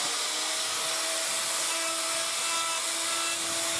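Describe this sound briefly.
Handling clicks.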